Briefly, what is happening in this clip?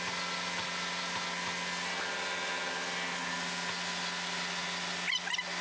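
Car lift's electric hydraulic pump motor running with a steady hum as it raises the car body off the engine.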